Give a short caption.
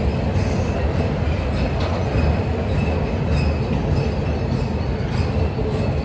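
Union Pacific freight train's loaded flatcars rolling past: a steady rumble of steel wheels on the rails, with a faint high wheel squeal coming and going.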